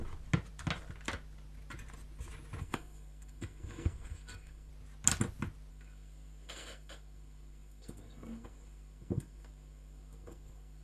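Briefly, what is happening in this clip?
Scattered small clicks, taps and brief scrapes of metal lock parts being handled on a desk.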